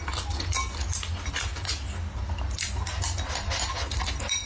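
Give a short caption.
Wooden chopsticks clicking and scraping against a ceramic bowl in many short sharp ticks while food is picked up and eaten, with close-up mouth and chewing sounds, over a steady low hum.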